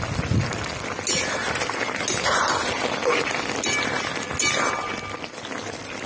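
Metal ladle stirring a thick curry in a metal cooking pot, clinking against the pot several times, a few of the clinks ringing briefly.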